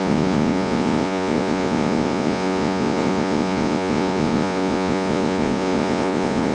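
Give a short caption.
Quad bike (ATV) engine running at a steady pace, an even drone that holds level throughout.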